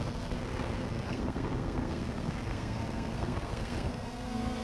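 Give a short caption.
Quadcopter drone's electric motors and propellers whining right next to the onboard camera's microphone, with wind noise. The pitch of the whine shifts up and down several times as the motors change speed while the drone manoeuvres.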